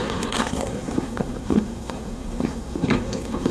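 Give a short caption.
A person biting into a pastry tartlet filled with cream cheese, salmon and a cucumber slice.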